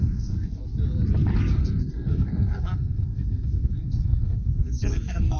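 Wind buffeting the microphone: a loud, gusting low rumble that comes in suddenly and stays.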